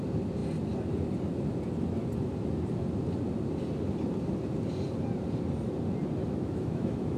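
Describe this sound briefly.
Steady cabin noise of a jet airliner in flight: an unbroken, low drone of engines and rushing air heard inside the cabin.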